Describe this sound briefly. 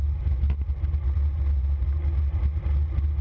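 Steady, loud low rumble of wind buffeting the microphone of a camera riding on a moving bicycle, with faint road and tyre noise under it.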